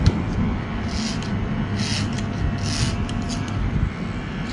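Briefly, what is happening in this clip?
Cordless electric hair clipper running with a steady buzz.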